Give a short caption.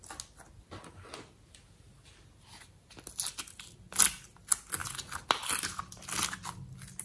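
Thick glossy slime being squeezed, pinched and peeled out of plastic moulds by hand.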